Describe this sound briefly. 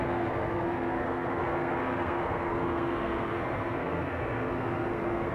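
Airbus A220-300 jet engines, Pratt & Whitney PW1500G geared turbofans, giving a steady rumble with a low hum in it that slowly grows a little fainter.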